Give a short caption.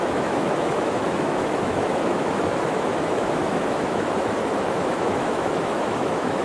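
A forest river flowing, a steady, even sound of running water.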